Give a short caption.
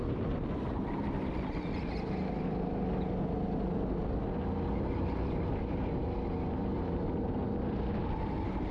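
Go-kart engine heard onboard while lapping, its pitch climbing and dropping again and again as it accelerates and backs off, over a steady low rumble.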